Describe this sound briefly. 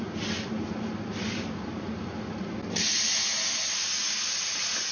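Hypertherm Powermax65 plasma cutter cutting an opening in steel angle iron. A few short puffs of hiss come first.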